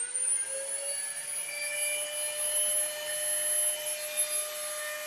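Small handheld rotary tool with a cut-off wheel running at a steady high speed, its whine rising slightly in the first second and then holding, with light grinding on a rusted toilet tank bolt. The tool is cutting through the rusted bolt because its nut will not come off.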